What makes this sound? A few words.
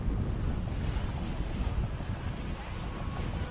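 wind noise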